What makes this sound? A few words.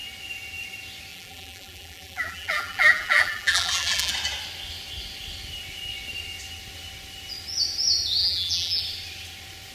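wild turkey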